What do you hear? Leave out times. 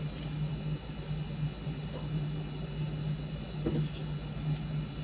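A few faint clicks and rustles of a knife slitting a dried vanilla bean pod held in the fingers.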